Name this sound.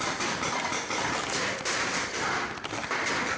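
handling noise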